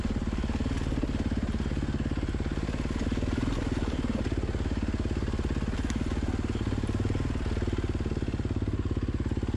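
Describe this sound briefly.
Enduro motorcycle engine running as the bike is ridden, its pitch wavering up and down over a dense low rumble.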